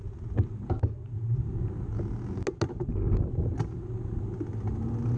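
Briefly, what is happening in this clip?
Bicycle setting off and riding along a concrete path: a low rumble of tyre and wind noise on the bike-mounted camera's microphone.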